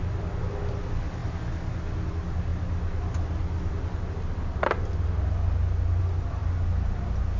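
Single-engine light propeller plane's piston engine running at low landing power as the plane flares, touches down and rolls out: a steady low drone. A short sharp noise cuts in about five seconds in.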